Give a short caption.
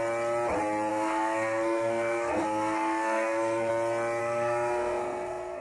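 Superbike engines at full-throttle acceleration through the gears, three runs joined one after another with a brief silence between them.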